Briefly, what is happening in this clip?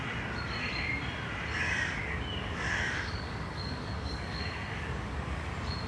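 Steady low rumble of distant city traffic with birds calling over it.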